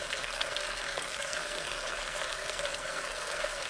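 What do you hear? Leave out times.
Steady rain falling, a continuous even hiss with fine patter, picked up by a trail camera's built-in microphone.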